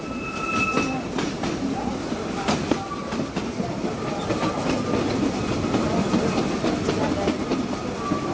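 Train ride on the narrow-gauge Frisco Silver Dollar Line, heard from aboard: a steady rolling rumble with scattered sharp clicks from the wheels over the track, and a few short wheel squeals.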